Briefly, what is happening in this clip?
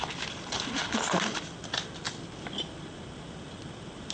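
Paper stickers being handled: a sticker peeled from its sheet and handled over the planner pages, with paper rustles and scattered light clicks and taps.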